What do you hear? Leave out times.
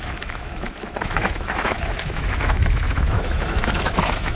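Mountain bike riding fast downhill on a trail: tyres rolling over the ground with frequent rattles and clicks from the bike over bumps, and gusty wind rumbling on the camera's microphone.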